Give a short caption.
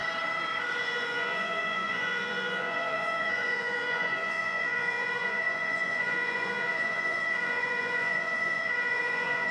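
German-style two-tone fire engine siren ("tatü-tata") played by an RC fire truck model's sound module, alternating steadily between two pitches. A steady high tone runs under it throughout.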